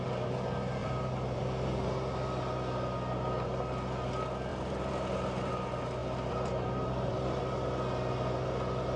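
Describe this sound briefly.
The 25 hp diesel engine of a Hustler Z zero-turn mower idling steadily.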